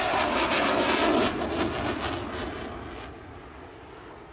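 Eurofighter Typhoon's twin EJ200 jet engines: a loud jet roar with a rapid, fine crackle that fades away after about three seconds.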